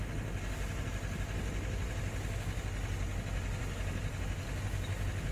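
Motor vehicle engine running steadily on the move, a low hum under a rushing noise of wind and road.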